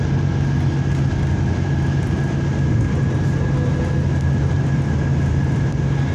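Steady cabin noise inside a moving bus rapid transit bus: a constant low hum and rumble of the drive and road, with a thin steady high tone over it.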